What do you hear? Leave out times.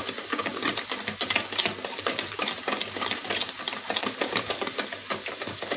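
Eggs and sugar being beaten by hand with a wire balloon whisk in a plastic bowl: a few single knocks.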